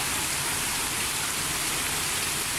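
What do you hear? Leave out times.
Heavy rain pouring steadily onto pavement and puddles, a constant hiss.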